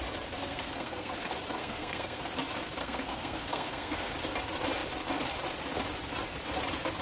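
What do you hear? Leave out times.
Steady hiss of rain in a night thunderstorm.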